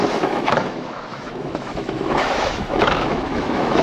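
Snowboards sliding over snow, a steady rushing scrape, with wind buffeting the microphone. A few short sharp clicks come through, about a second in and near three seconds.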